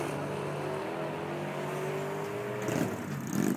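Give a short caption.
Several performance cars accelerating hard from a standstill, one after another. Each engine's pitch climbs steeply and drops at the gear changes, with engines idling and being revved between the runs.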